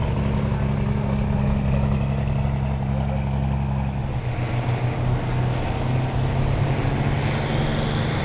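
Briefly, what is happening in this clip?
Diesel pickup truck engine at full throttle pulling a sled.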